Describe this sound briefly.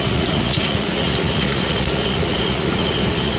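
Night insects, crickets, calling in a steady pulsing trill over a constant low rumble.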